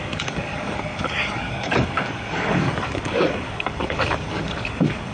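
Getting out of an SUV: a latch click, then a car door shutting with a loud knock about one and a half seconds in, and another thump about four and a half seconds in, with bags and clothing rustling in between.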